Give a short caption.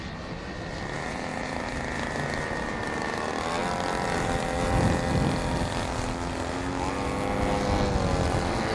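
Radio-control model Stampe biplane's engine and propeller running in flight.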